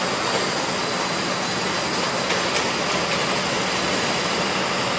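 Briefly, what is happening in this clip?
Several go-kart engines idling together in a steady, dense drone.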